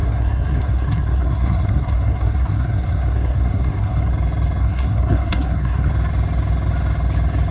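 Steady low electrical hum, with a few faint clicks and taps as the phone is handled.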